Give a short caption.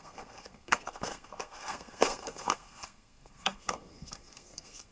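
Packaging being handled: a black cardboard box slid open and a clear plastic ear-tip case picked up, giving scattered soft rustles, scrapes and clicks.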